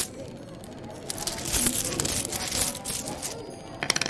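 Small metal pieces jingling and clinking, like coins: two sharp clicks at the start, a dense shaken run lasting about two seconds, and a short burst near the end, over a low steady background murmur.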